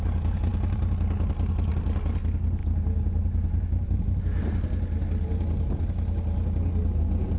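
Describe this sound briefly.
Can-Am off-road vehicle's engine running steadily under way, with a few light knocks along the way.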